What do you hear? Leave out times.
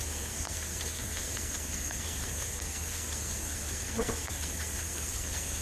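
A wild rabbit chewing and tearing grass right at the microphone: a stream of small, faint crunching clicks.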